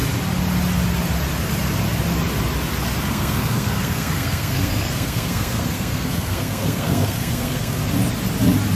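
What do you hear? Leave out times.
Night-time city street traffic: motorbikes, tuk-tuks and cars running past on a wet road, with people's voices in the background.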